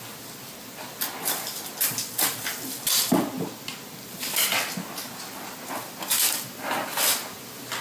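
Kitten paws scratching and digging in litter in a plastic litter box: irregular scrapes and rustles, with a few sharper scratches, the loudest about three and four and a half seconds in.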